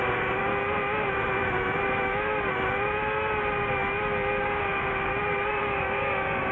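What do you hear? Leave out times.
DJI FPV drone's motors and propellers whining steadily in flight, the pitch wavering slightly with small throttle changes.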